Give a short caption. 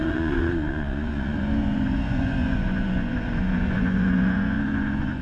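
Aprilia Tuono V4 1100 Factory's V4 engine being ridden hard on a racetrack, its pitch climbing under acceleration and falling as the throttle is closed. The sound changes abruptly a few times.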